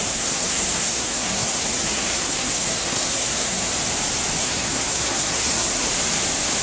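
A large waterfall pouring into a rocky plunge pool and the whitewater stream below: a steady, loud rush of water.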